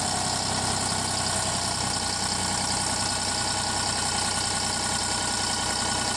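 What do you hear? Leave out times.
Eicher 548 tractor's three-cylinder diesel engine running steadily while driving the front loader's hydraulics off the tractor's own pump as the bucket is raised and lowered.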